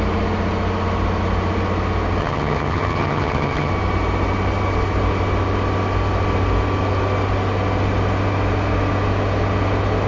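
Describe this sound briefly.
Leyland National Mk1 bus's 8.2-litre Leyland 0.510 fixed-head turbodiesel running steadily under load as the bus cruises up toward its geared top speed of about 50 mph, heard from inside the cabin at the front with road noise. It grows gradually louder through the stretch.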